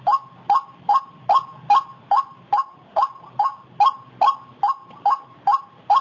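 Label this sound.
waterhen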